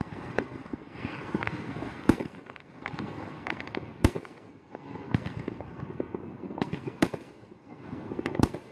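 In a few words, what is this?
fireworks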